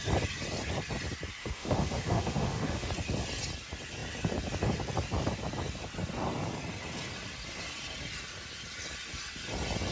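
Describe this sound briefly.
LSWR T3 class 4-4-0 steam locomotive pulling away.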